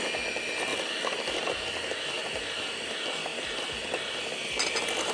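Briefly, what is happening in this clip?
Electric mixer switched on and running steadily, beating butter and icing sugar into frosting; it starts abruptly and keeps an even motor whirr.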